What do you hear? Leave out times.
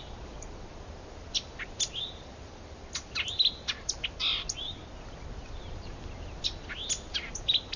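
Small songbirds chirping and calling, many short high chirps and trills in clusters, over a faint steady background hiss.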